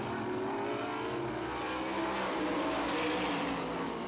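Several supermodified race cars' V8 engines running hard around an oval track, their pitches rising and falling as they go through the turns and pass. Loudest about three seconds in as cars go by close.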